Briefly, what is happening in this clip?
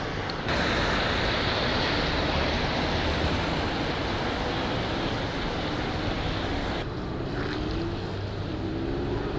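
Steady rushing road noise while riding an e-bike on wet roads in the rain.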